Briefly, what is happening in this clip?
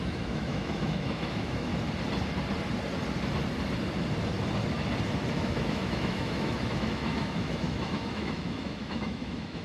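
Electric commuter train running past on the adjacent tracks, with the steady rumble of its wheels on the rails and a clickety-clack over the rail joints.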